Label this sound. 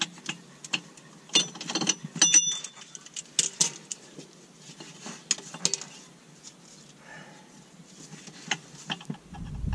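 ratchet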